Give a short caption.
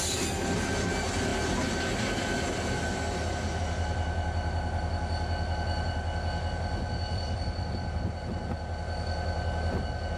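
CSX EMD GP40-2 diesel locomotive running by slowly on its own, with a steady low engine rumble and long, steady high-pitched wheel squeal.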